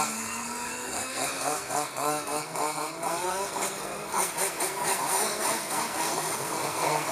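Several 1/4-scale RC cars' Zenoah 270RC two-stroke petrol engines racing past, revving up and down in quick overlapping rises and falls of pitch.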